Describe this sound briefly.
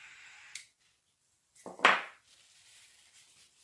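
Handheld butane torch clicked alight.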